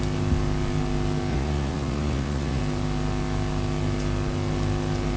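Steady electrical mains hum with a faint hiss, low in level.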